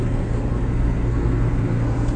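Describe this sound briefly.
Steady in-cabin road and engine drone of a car cruising at motorway speed, a constant low hum over tyre rumble.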